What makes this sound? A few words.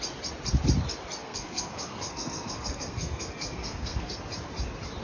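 chirping animal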